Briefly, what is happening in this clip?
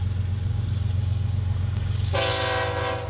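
Diesel freight locomotive running past with a steady deep engine rumble.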